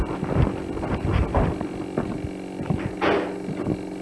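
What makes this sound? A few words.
knocking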